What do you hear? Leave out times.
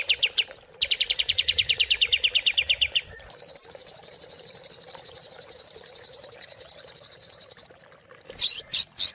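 A recorded songbird giving long, very fast harsh trills of evenly repeated high notes, the rough 'tembakan kasar' (shooting) phrases.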